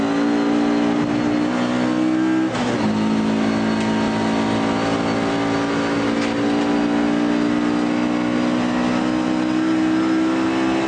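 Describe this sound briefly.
Alfa Romeo race car engine running hard under load, its pitch climbing steadily through the gears.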